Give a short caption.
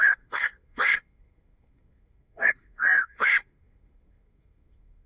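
Black-crowned night heron calls.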